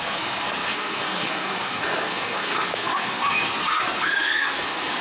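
Steady rush of a shallow mountain stream flowing over rocks. Over it, a few short pitched voice calls or shouts come in the second half.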